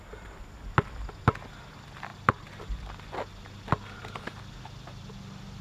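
Basketball dribbled on asphalt: a string of sharp bounces at an uneven pace, with lighter taps in between.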